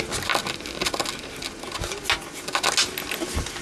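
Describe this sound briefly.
Small metal parts of an old brass-and-cast-iron beer hand pump being worked by hand on a wooden bench: scattered light clicks, taps and scraping as a steel pick digs old packing out of a threaded gland, with a few faint short squeaks.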